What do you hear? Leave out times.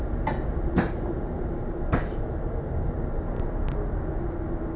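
Inside a moving bus: a steady low rumble of the drivetrain and road, with frequent short rattles and clicks from the body and fittings.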